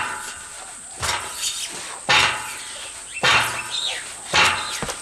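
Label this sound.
pull-up bar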